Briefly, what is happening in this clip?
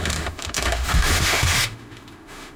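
A plastic paper trimmer being lifted and slid off a cutting mat.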